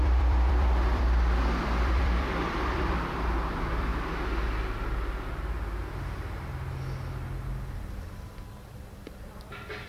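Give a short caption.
Steady low machine hum with a hiss.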